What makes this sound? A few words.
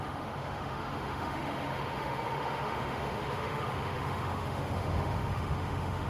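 truck engine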